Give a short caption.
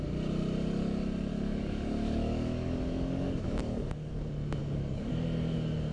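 Ducati Hypermotard's L-twin engine under way, its pitch climbing and falling again and again as the throttle opens and closes through the bends and gear changes.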